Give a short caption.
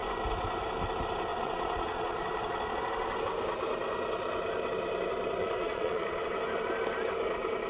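Radio-controlled hydraulic excavator working sand: a steady machine whine and engine-sound hum.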